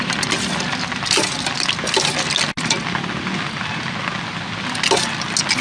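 Metal ladle stirring in a stainless steel bowl of coconut milk, with several sharp clinks of metal on metal.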